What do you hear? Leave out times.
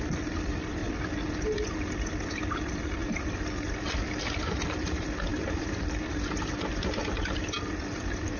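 Aquarium water splashing and trickling in four short spells, over a faint steady hum.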